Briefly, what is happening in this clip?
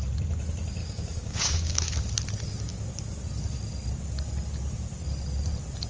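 Insects chirping in the grass.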